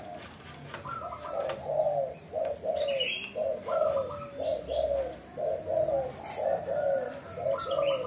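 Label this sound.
dove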